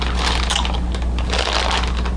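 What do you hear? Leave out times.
Clear plastic bags of model-kit parts crinkling, with many light clicks of plastic runners knocking together as they are handled.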